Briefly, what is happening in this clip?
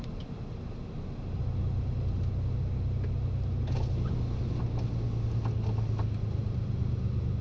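Engine and road noise heard from inside a moving vehicle's cab.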